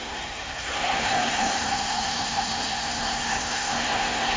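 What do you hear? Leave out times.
Hair dryer blowing over a wet watercolour wash to dry it: a steady rush of air with a steady whine.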